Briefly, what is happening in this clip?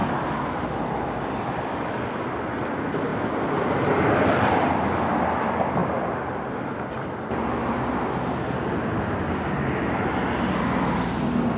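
Passenger coaches rolling through a set of switches: a rapid clickety-clack of wheels striking the points and rail joints over a steady rumble.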